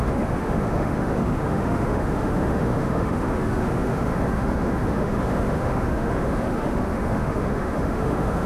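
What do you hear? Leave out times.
Steady rush of wind and road noise from riding a Yamaha MT-15 motorcycle at cruising speed on a highway, with the engine running evenly underneath.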